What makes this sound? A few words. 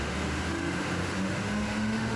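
truck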